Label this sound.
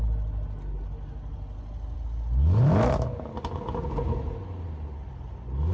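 car engine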